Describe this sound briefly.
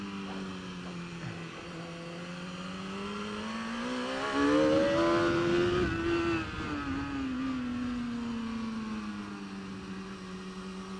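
BMW S1000RR's 999cc inline-four racing engine under race load.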